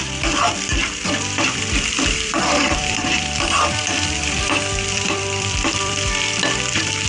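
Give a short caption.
Eggs sizzling in hot oil in an aluminium pressure-cooker pan while a spatula stirs and breaks them into small pieces, with frequent scrapes and knocks against the pan.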